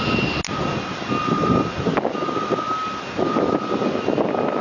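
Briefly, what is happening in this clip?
Regional jet's rear-mounted turbofan engines running as it taxis: a steady, slightly pulsing high whine over a broad rumble.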